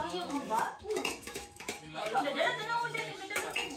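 Metal clinks and scrapes of a round metal bowl being scraped out with a utensil as shaved ice is emptied into a plastic bowl, several short clicks among them, with people talking.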